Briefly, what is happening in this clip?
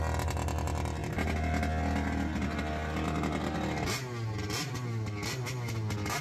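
Taylor RC 50 GT two-stroke petrol engine in a large-scale RC monster truck, running at a steady note.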